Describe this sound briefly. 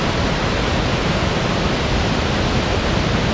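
The 40-metre Ézaro waterfall of the Xallas river, pouring down the granite into its pool.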